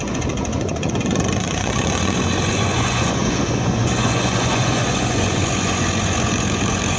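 Diesel tractor engines running steadily, one tractor moving slowly through deep mud.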